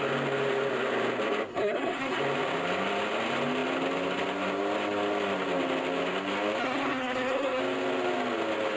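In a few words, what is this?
model crane motor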